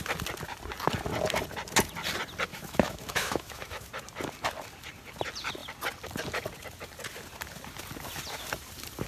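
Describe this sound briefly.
Standard Poodle puppies panting as they walk on leash close to the microphone. Irregular clicks and knocks come from footsteps and paws on the rock trail.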